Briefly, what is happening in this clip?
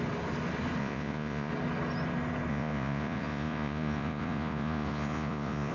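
Diesel engines of crawler bulldozers working dirt, running steadily.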